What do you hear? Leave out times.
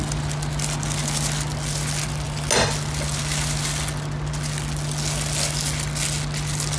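A plastic-gloved hand pressing and turning marinated chicken in seasoned flour on a plate: soft rustling of the glove and flour.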